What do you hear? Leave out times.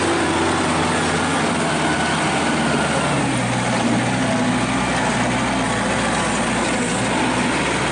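2006 New Holland TC55DA compact tractor's diesel engine running as the tractor drives.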